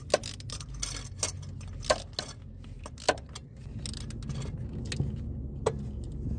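Sharp metallic clicks and clinks as an oil filter wrench is worked on a newly fitted spin-on oil filter and taken off. A vehicle engine's low rumble builds through the second half, with a short car-horn toot near the end.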